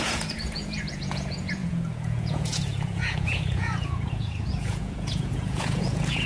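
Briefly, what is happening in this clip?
Water buffalo grazing at close range, tearing and cropping grass in short, sharp rips. Birds call now and then over a steady low hum.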